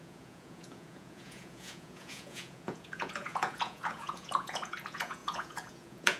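A paintbrush being worked wet: a scatter of small, irregular clicks and wet ticks beginning about halfway through, with one sharper tap near the end.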